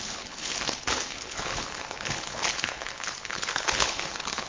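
Clear plastic packaging crinkling and crackling irregularly as it is handled and pulled open by hand.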